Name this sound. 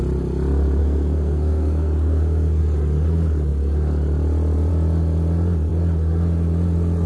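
ATV engine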